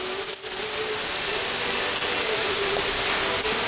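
A cat growling low over a feather teaser toy it has just caught, holding it in its mouth: one long, slightly wavering moan that runs on without a break.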